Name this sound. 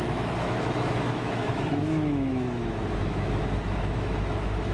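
truck engine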